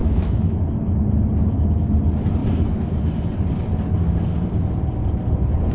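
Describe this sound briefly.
City bus driving, heard from inside the passenger cabin: a steady low rumble of engine and road noise, with a few brief knocks or rattles.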